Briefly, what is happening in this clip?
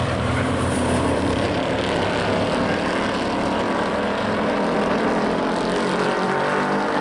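Engines of several hobby-class racing pickup trucks running hard together around an oval track, their pitches rising and falling and crossing as the pack laps.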